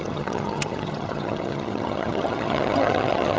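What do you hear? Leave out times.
Water rushing and gurgling around a sea kayak as it is paddled through a strong tidal stream that is holding the boat back, with a few faint clicks.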